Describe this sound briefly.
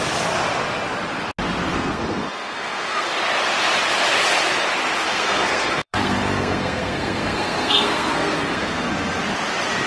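Busy road traffic, mostly motorbikes and cars passing in a steady stream.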